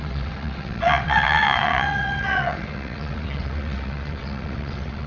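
A rooster crowing once: a single call of nearly two seconds that ends on a slightly falling note, over a steady low background rumble.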